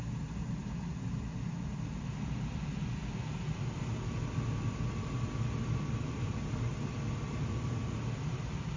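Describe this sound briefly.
2003 Carrier gas furnace running fired, with a steady low rumble. Its replacement inducer motor runs smoothly, without the clanking of the worn old motor.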